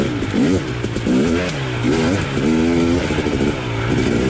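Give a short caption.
KTM dirt bike engine revving up and down over and over as the throttle is opened and closed.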